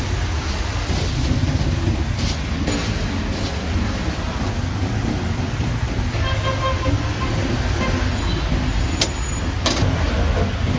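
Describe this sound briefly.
Busy street traffic: a steady low rumble of passing vehicles.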